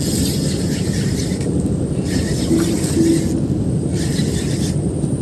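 Wind on the microphone: a steady low rumble, with gusts of hiss coming and going several times.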